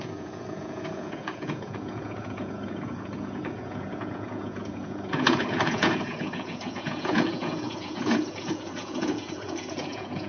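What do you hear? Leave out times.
Bench drill press running with a steady motor hum.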